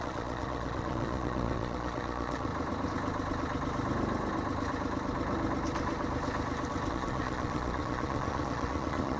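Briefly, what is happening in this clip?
Engine of a motorized outrigger fishing boat running steadily under way, a constant drone that holds one pitch.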